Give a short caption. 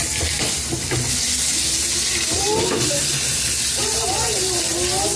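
Pork belly frying in hot oil in a wok: a steady sizzle with a few sharp crackles.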